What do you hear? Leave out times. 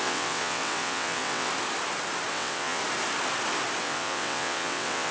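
Heavy rain pouring down in a downpour, a loud, steady, even hiss.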